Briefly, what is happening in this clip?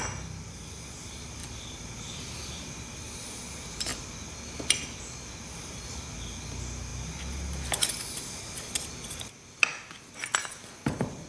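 Steel transmission gears, collars and shaft parts from a John Deere 4430 clinking and clicking against each other as they are handled and fitted together by hand, in scattered bursts.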